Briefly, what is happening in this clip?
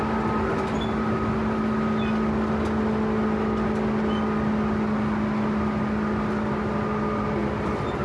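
Running noise inside a Tobu 10030 series electric train car cruising at speed: a steady rumble of wheels on rail under a constant hum.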